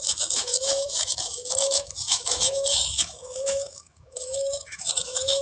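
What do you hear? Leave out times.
Moss being pulled and torn up from the soil of a pot by hand: rustling and crackling of moss and dry leaves.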